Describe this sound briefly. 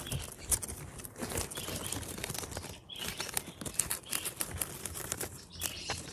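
Guinea pigs eating, chewing and tearing at plants.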